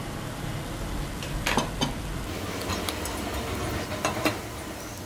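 Dosa cooking on a tawa with a faint sizzle over a steady low hum. Short metallic clinks of kitchen utensils come about two seconds in and twice in quick succession a little past four seconds.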